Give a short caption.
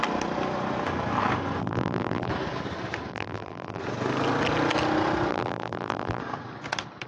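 Motor vehicles passing along a street one after another, each swelling up and fading away.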